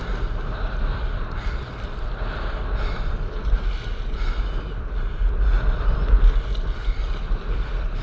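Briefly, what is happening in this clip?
Wind buffeting the microphone over a steady wash of choppy sea water splashing against a stand-up paddleboard.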